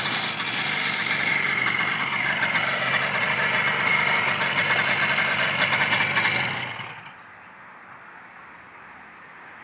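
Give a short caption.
1953 Adler M250's two-stroke twin engine running at idle.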